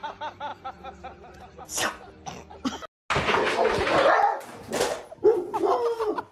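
A dog vocalising along with a person laughing in quick bursts, then a stretch of loud rustling noise and more pitched dog sounds.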